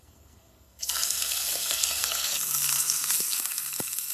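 Raw chicken pieces hitting hot ghee and oil in a pressure cooker, sizzling hard from the moment they go in about a second in. A single sharp click comes near the end.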